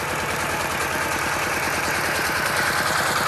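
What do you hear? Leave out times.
A two-wheel walking tractor's single-cylinder diesel engine running steadily with a rapid, even beat as the tractor drives along.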